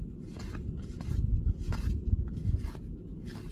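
Cardboard baseball cards being flipped through by hand, each card sliding off the stack with a soft rub, about two a second.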